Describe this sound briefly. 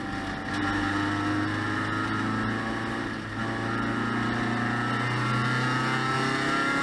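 Race car engine heard from inside the cockpit, driven hard around a circuit: the revs climb steadily and drop back several times, as on gear changes and lifts for corners.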